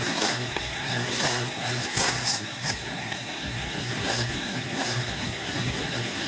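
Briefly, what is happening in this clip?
Electric hand mixer running with its twin wire beaters in a plastic bowl, beating an egg into a stiff, crumbly shortcrust mixture. The beaters knock against the bowl now and then.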